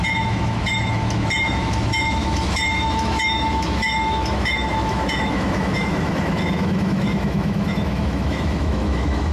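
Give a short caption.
Norfolk Southern diesel-electric locomotives passing slowly with a deep engine rumble.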